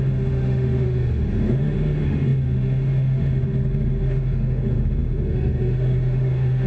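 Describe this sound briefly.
Honda Civic's 1.8-litre R18 four-cylinder engine under hard acceleration on track, its pitch climbing through the gears.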